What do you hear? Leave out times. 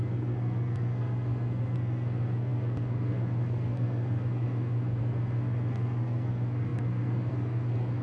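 A steady low hum with a fainter hiss above it, slowly growing louder over the whole stretch.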